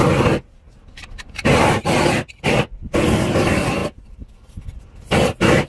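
Roofer working torch-on bitumen membrane flashing with a propane torch: repeated bursts of harsh rushing, scraping noise, each about a second long or less, five times with short pauses between.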